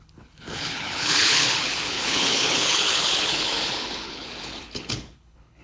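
Sliding glass patio door rolling along its track for a few seconds, then a few sharp clicks about five seconds in as it shuts and latches.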